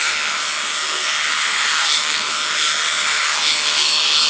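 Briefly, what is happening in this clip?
Electric hair clippers, fitted with a number 3 guard, switch on and buzz steadily while trimming the hair at the base of the neckline.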